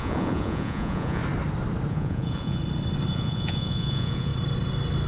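Motorcycle engine running on the move, a steady low rumble. About halfway through, a thin high whine joins in and holds, and there is one brief tick a little after it starts.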